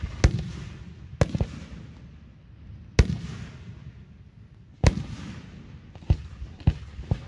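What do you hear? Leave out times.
Aerial fireworks shells bursting overhead in quick succession.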